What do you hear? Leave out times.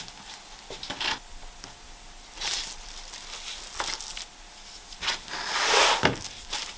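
Clear plastic stretch film pulled off a hand roll and smoothed over flat boards: intermittent rustling, crackling swishes, with a few light knocks.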